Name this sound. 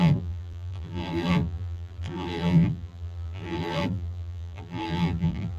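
file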